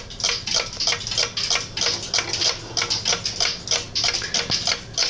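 Circa-1885 billiard clock's movement ticking with a quick, even beat, about three to four ticks a second.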